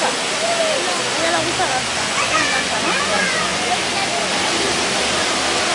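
Steady rush of fountain water jets splashing, with people's voices talking over it.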